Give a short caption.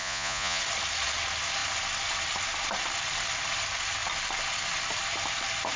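Chopped chicken, onion and garlic sizzling in oil in a non-stick frying pan.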